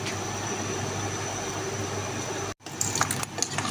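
Steady hiss of a steel pot of beef and spices cooking on the stove. After a brief break about three seconds in, a few light metallic clinks.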